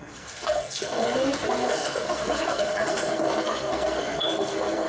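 Running water, starting about a second in and continuing steadily.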